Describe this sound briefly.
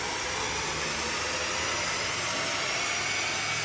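Seat Ibiza 1.9 TDI PD130 diesel engine pulling hard on a rolling road dyno during a power run, with the car's drive wheels spinning the rollers.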